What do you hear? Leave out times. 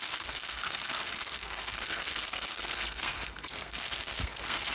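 Paper and plastic packaging crinkling and tearing as a cardboard parcel is unpacked.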